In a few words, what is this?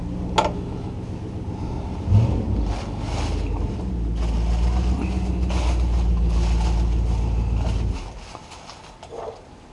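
engine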